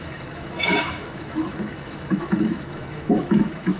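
A spatula stirring thick curry sauce with vegetable chunks in a small pan: wet sloshing and squelching with a few soft knocks, and a brief louder swish about a second in.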